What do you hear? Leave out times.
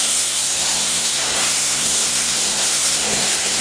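Steam locomotive pulling away from a station: a loud, steady hiss of steam from the open cylinder drain cocks.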